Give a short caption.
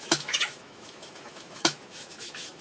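Automotive carpet fabric being laid, pulled and pressed onto a wooden box coated in tacky spray adhesive: a string of short peeling and rubbing noises at irregular intervals, as the fabric sticks to the glue and is lifted to adjust it.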